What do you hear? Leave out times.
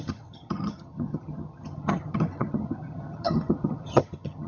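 Pliers tightening the metal nuts on a portable speaker's control panel: irregular small clicks, taps and scrapes of metal on metal and plastic, with a few sharper knocks.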